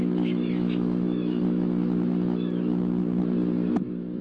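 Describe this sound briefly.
A steady low hum with no change in pitch.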